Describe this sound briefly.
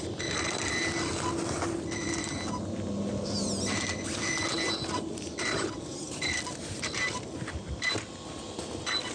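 Axial Ryft RBX10 RC rock bouncer's electric motor and geared drivetrain whining in short on-off throttle bursts, with its tyres and chassis scraping and knocking against rock as it crawls and bounces up a boulder.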